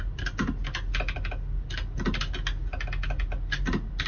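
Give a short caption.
Continuous typing on a white mechanical keyboard: a steady, fast patter of key clicks and keycap clacks without pause.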